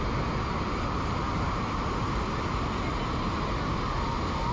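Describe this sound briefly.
Steady loud rush of Niagara Falls whitewater crashing over boulders and falling through mist.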